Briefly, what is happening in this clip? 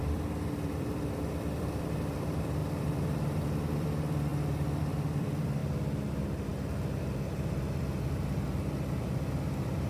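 Piper Super Cub's air-cooled four-cylinder engine and propeller droning steadily in cruise, heard from inside the cabin.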